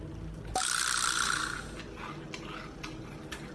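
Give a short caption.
Table eating sounds.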